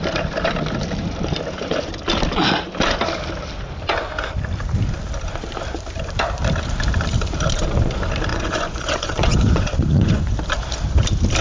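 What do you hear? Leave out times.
Mountain bike ridden fast along a dirt trail: wind buffeting the microphone, tyre noise on dirt and leaves, and the bike rattling with sharp knocks over bumps, several times.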